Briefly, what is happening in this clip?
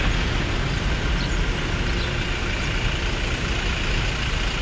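Steady low rumble of outdoor traffic noise.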